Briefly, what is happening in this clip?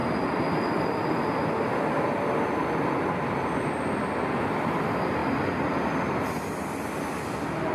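JNR-liveried KiHa diesel railcar running at a station platform, a steady mix of engine and running noise.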